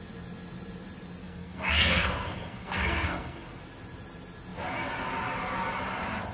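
Deckel Maho DMU 80 T five-axis machining centre working its swivel rotary table: two short hissing bursts about a second apart, the first the louder, then a steadier whirring for about a second and a half as the table moves, over a low machine hum.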